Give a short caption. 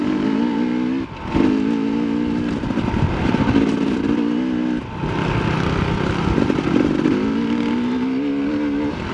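Sherco 300 SE Factory two-stroke enduro motorcycle engine being ridden hard on dirt single track, its note climbing and falling with the throttle.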